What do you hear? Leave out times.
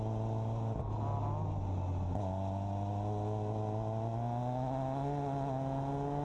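Formula Mazda's 13B rotary engine heard from the open cockpit at racing speed, over a steady rush of noise.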